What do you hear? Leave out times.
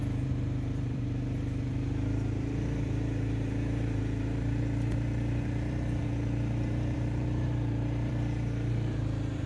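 Engine of a small off-road vehicle running steadily under way, at an even pace, its pitch holding nearly constant.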